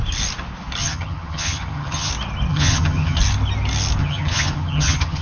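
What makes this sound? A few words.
ratchet wrench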